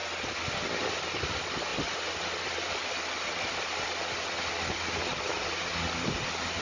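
Steady low hum with a hiss of background noise, even throughout, with no distinct events.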